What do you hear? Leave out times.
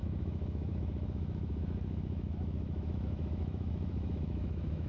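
Motorcycle engine idling steadily, an even low pulsing rumble with no revving.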